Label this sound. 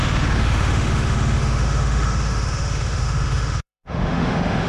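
road traffic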